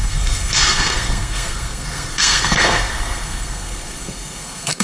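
A single shot from an American Tactical Nomad single-shot shotgun, one sharp blast near the end. A few fainter pops come before it over low wind rumble.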